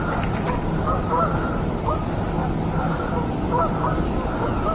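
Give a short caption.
Waterfowl honking repeatedly, many short faint calls one after another, over a low steady rumble.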